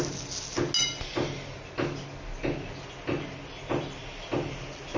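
Evenly repeated light knocks, about two a second, with one sharp metallic clink about a second in.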